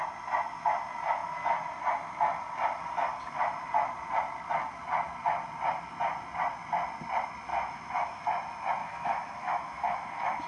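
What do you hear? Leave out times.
On3-scale model of Rio Grande C-19 2-8-0 #340 running.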